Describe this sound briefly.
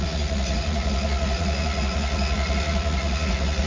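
Engine of a 1959 Chevrolet Apache pickup on a 1989 K5 Blazer chassis idling steadily.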